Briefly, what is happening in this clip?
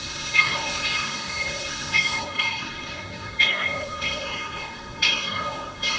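Steam locomotive's cylinder cocks hissing loudly as it moves off.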